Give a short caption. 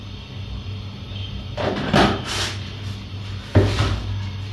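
Kitchen handling sounds at a gas stove.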